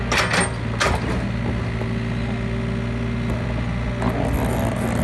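Mini excavator's diesel engine running steadily, with three sharp clanks in the first second or so as the arm brings the bucket down onto the dirt pile.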